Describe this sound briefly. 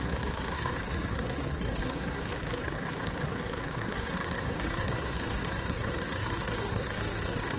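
Portable gasoline generator running steadily at constant speed, giving an even engine drone with a hum of several steady tones.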